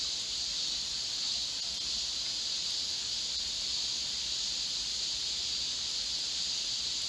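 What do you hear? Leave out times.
A steady, high-pitched chorus of cicadas over the even hiss of rain falling on forest trees.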